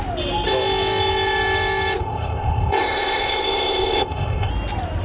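A vehicle horn blown in two long blasts of about a second and a half each, over the low running of the car's engine and the street traffic. Fainter horn tones that slide in pitch sound between and after the blasts.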